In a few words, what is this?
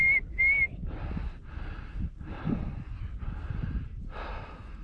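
breathing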